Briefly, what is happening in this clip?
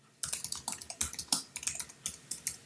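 Typing on a computer keyboard.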